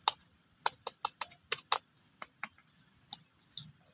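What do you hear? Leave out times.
An egg tapped repeatedly against a knife blade to crack its shell.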